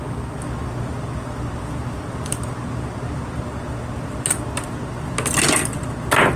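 Plastic parts of a Robin Hood Gundam model kit being handled and fitted by hand: a few light plastic clicks, a short rattle about five seconds in, then a sharp snap a second later.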